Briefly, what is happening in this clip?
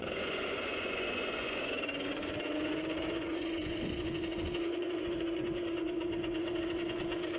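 A roughly 40-year-old corded electric snowblower running as it clears snow: a steady motor whine that holds one pitch for most of the time.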